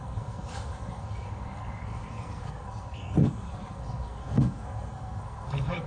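Two sharp thumps about a second apart, a sheet holding a honeybee swarm being jolted to shake the clustered bees down into the bottom of it.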